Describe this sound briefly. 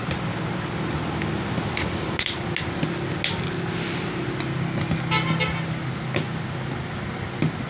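Scattered sharp plastic clicks and scrapes as a thin screwdriver pries at the seam of a Remington hair dryer's plastic housing to split the shell, over a steady background hum.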